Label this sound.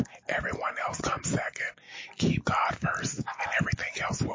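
snack bag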